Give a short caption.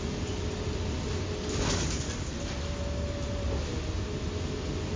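A 2020 Gillig BRT 40-foot transit bus heard from inside while under way.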